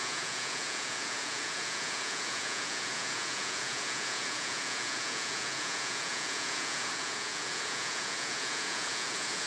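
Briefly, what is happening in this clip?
Heavy rain pouring down in a steady, loud hiss.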